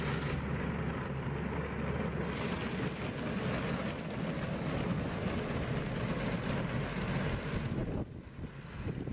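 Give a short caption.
Tucker Sno-Cat four-track snowcat driving over packed snow, its engine running steadily under load with the tracks rattling.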